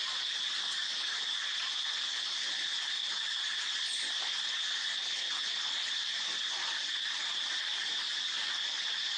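Steady chorus of insects, a continuous high-pitched drone that holds without a break.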